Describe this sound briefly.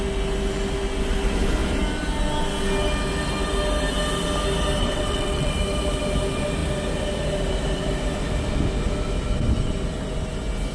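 MS61 RER A electric train pulling slowly into the platform.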